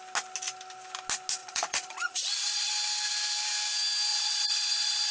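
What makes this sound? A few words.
power sander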